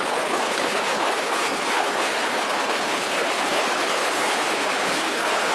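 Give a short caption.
Street traffic over a steady rushing background.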